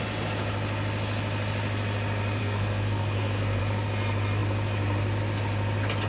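JCB 3DX backhoe loader's diesel engine running steadily with a constant low hum while the backhoe digs and lifts a bucket of soil, heard from the operator's seat.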